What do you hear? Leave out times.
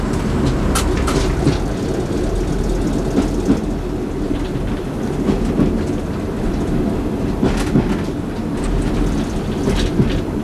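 Class 101 diesel multiple unit under way, heard from on board: a steady diesel engine and wheel rumble that swells a couple of times, with occasional sharp clicks and knocks from the wheels on the track.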